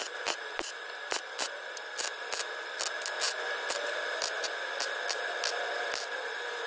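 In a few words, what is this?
MIG welder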